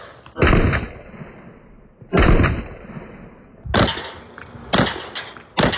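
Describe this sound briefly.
Beretta 1301 Tactical Marine, a 12-gauge semi-automatic shotgun, fired in quick strings.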